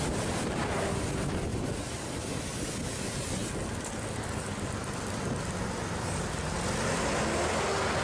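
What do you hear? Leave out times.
Steady road noise from a moving vehicle.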